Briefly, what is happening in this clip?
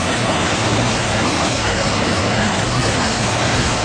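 Steady rush of the fast-flowing Capilano River, a dense, loud hiss of water.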